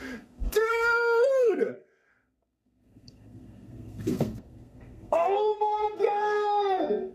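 A man's long, drawn-out, high-pitched cries of excitement, two of them, one about half a second in and one about five seconds in, each held on one pitch before falling away. Between them a soft rustle and a single sharp knock.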